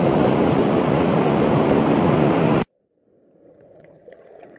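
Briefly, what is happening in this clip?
Ocean surf rushing steadily on a sandy beach.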